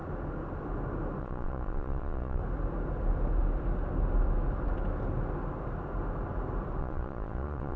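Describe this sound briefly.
Steady road and engine noise of a car driving at speed, heard from inside the cabin: a continuous low rumble of tyres on asphalt, muffled in the highs.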